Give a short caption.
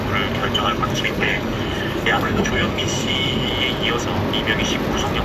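Steady road and rain noise inside a car driving on a wet road in the rain.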